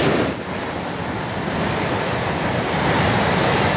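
River in flood, muddy water rushing and churning over rocks in a steady, noisy rush. The sound dips briefly about half a second in and then carries on.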